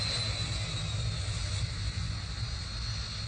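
Jet airliner taking off, its engines at takeoff power: a steady deep rumble with a high whine, fading near the end.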